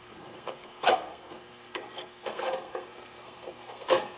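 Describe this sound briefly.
A narrow bench chisel paring thin shavings of curly maple from the insides of dovetail sockets by hand: some twenty short scraping strokes at uneven intervals.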